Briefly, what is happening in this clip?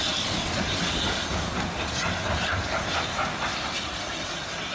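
A steam locomotive working slowly.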